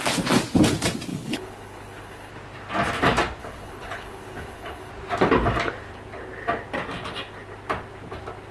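Wooden door knocking and rattling as a cat jumps up and scrabbles onto its top edge, in two short bursts, the second, about five and a half seconds in, with a heavier thump. It opens with a quick cluster of sharp clicks and knocks.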